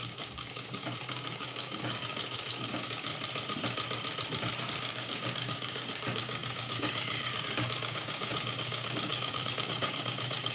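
Black household sewing machine stitching cloth at a steady, rapid pace, its needle mechanism clicking many times a second, then stopping abruptly near the end.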